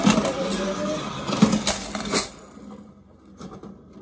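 Plastic toy dispenser being cranked and a die-cast toy car dropping out, clattering down its chute into a tub of water beads: a few sharp clicks in the first two and a half seconds, with a brief gliding tone in the first second, then it goes quiet.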